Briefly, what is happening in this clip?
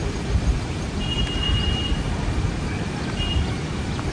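Rural outdoor ambience with a low wind rumble and birds calling.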